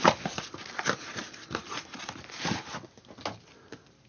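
Crinkling and tearing of packaging as a gift package is unwrapped by hand, in quick irregular rustles that die away near the end.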